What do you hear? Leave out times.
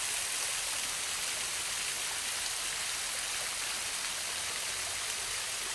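Small waterfall splashing steadily as thin streams of water spill over mossy rocks into a shallow pool; an even, hissy rush with no change.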